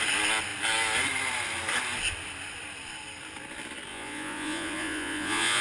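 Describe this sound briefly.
Dirt bike engine heard up close from the rider's own camera, revving up and down as it is ridden hard, with three quieter spells off the throttle.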